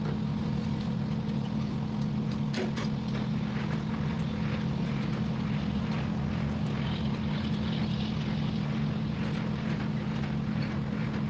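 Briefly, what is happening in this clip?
Semi-truck diesel engine idling steadily.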